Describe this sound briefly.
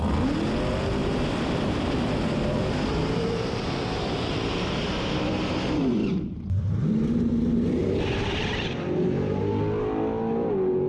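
Drag race cars' engines revving at the starting line, their pitch rising and falling repeatedly.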